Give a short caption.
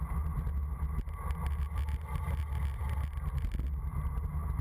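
Steady low rumble of wind buffeting the microphone of a bicycle-mounted camera, mixed with tyres rolling on asphalt, during a fast downhill ride.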